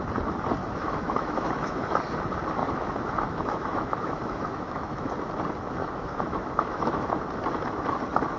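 Daelim Witty 100 scooter riding on a gravel forest road: a steady rough rumble of engine and tyres, with many small ticks of loose stones under the tyres.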